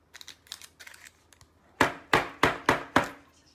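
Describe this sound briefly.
A metal bread tin holding a just-baked loaf banged on a kitchen counter in quick runs of sharp knocks, the shock that keeps the loaf from shrinking as it cools. Later come scattered scrapes and clicks of a knife run down inside the tin, and short squeaky glides.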